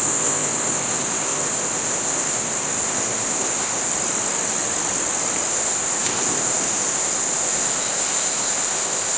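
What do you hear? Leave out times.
Steady high-pitched chorus of insects with a slight pulsing.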